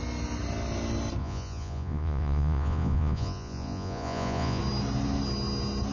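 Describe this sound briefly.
A diesel-pusher motorhome's leveling jacks being lowered: a steady mechanical hum.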